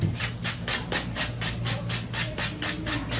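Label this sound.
nail file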